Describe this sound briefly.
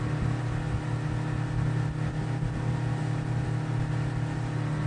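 Tritoon boat's outboard motor running at steady cruising speed, about twenty miles per hour, with an even, unchanging drone.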